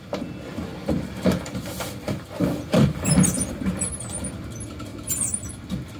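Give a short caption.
Live feeder rat squeaking in short, high-pitched chirps, among clicks and scrapes of handling against cardboard.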